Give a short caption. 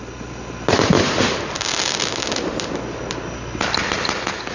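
Black Wolf 51-shot, 30 mm multishot firework cake firing.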